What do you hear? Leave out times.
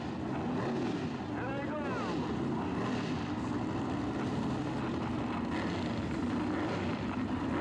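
A drag car's engine running at high revs while its rear tyres spin in a smoky burnout.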